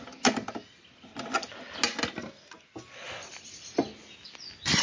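Sheet-steel battery box being opened: its spring latch is unclipped and the metal lid lifted, giving a series of sharp clicks and clanks, the loudest near the end.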